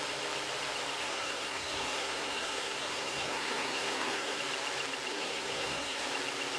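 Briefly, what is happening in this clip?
Hexacopter's six electric motors and propellers whirring in flight, a steady hum of several tones over a rushing hiss.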